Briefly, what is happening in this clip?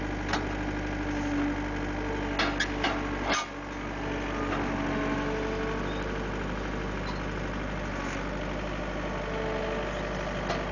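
Takeuchi compact track loader's diesel engine running steadily as it works its pallet forks to lift a heavy stack of green lumber.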